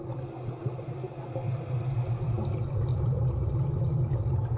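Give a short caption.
Muffled underwater sound of a snorkeller: a steady low rumble.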